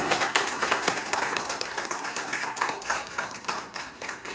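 A group of people applauding, dense clapping that thins out toward the end.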